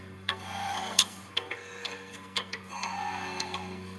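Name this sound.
brake pad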